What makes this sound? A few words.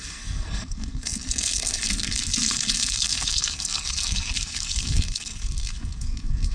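pouring water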